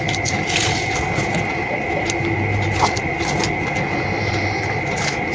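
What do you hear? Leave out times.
Foil-backed origami paper crinkling and rustling as hands handle and smooth it, in short irregular crackles. A steady high-pitched tone runs underneath throughout.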